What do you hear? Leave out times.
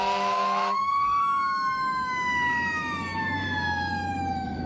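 2003 E-One Cyclone II fire engine on an emergency run: its siren wails, rising and falling over and over, over the low rumble of the engine. It gives a few short horn blasts.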